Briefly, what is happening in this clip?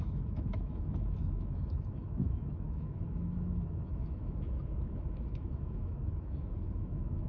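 Steady low rumble of a car driving, its engine and tyre noise heard from inside the cabin.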